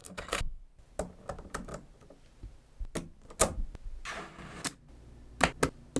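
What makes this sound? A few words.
magnetic balls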